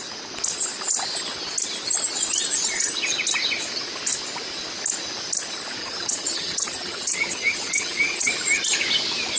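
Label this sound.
hummingbird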